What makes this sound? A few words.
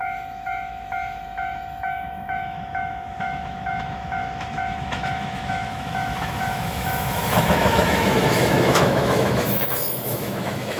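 level crossing bell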